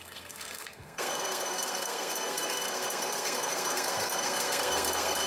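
Water poured into a steel mixing bowl, then a planetary stand mixer switched on about half a second in, running steadily with a whine as its whisk beats albumin and water into foamed egg-white substitute. Its pitch drops near the end as the motor winds down.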